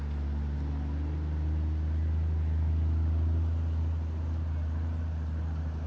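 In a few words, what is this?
truck engine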